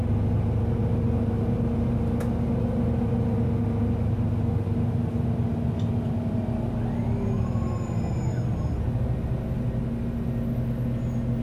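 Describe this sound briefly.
Solaris Urbino 12 city bus's diesel engine running under way.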